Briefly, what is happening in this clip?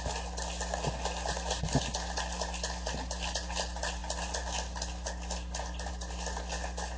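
Audience applauding.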